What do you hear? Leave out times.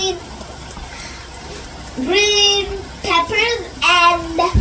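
A young child's voice talking in short spurts.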